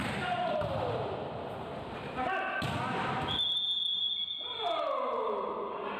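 Volleyball players' voices echoing in a large gym, some calls falling in pitch. A sharp smack of a ball being hit comes near the middle, followed by a steady high tone for over a second.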